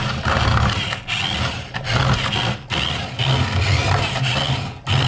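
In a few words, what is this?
RC car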